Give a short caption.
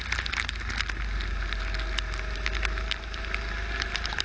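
Wind and wet spray crackling and buffeting on a kart's onboard camera while driving on a rain-soaked track. The kart's engine is faintly heard under it, rising in pitch a few times as it accelerates.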